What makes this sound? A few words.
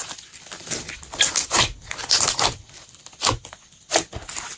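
slime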